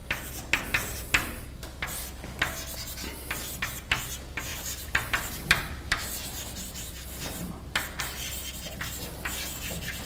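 Chalk writing on a blackboard: faint, irregular short taps and scratches as the chalk strikes and drags across the board.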